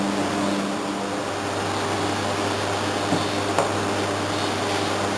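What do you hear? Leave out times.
Hand torque wrench ratcheting on the sail drive leg's flange bolts.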